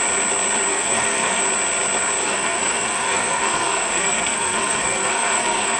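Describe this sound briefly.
Metal lathe with a VFD-driven motor running steadily under a parting tool cutting a tee-bolt blank held in a collet chuck, with a steady high whine over the machine noise.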